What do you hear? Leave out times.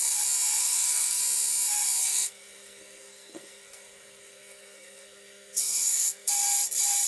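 A flat file held against a wooden workpiece spinning on a wood lathe: a steady rasping hiss.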